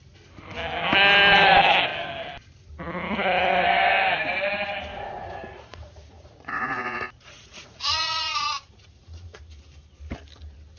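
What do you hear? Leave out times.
Livestock bleating in five loud calls.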